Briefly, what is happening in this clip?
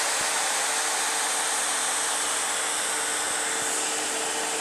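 Cooling fans of a six-card ATI Radeon HD 5870 Bitcoin mining rig running under mining load: a steady rush of air with two faint steady hum tones beneath it.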